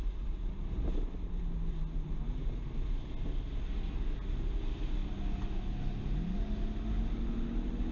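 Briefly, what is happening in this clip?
BMW 335i's twin-turbo straight-six engine pulling at track speed, its note rising and falling several times with throttle and gear changes, heard from inside the cabin over heavy low wind and road rumble.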